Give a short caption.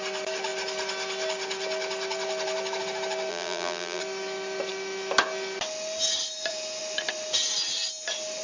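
Woodworking tools working hardwood: a steady rubbing, rasping sound with a few sharp knocks.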